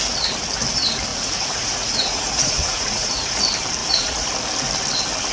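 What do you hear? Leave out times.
Rui fish curry in mustard-poppy seed gravy simmering and bubbling in a metal kadai.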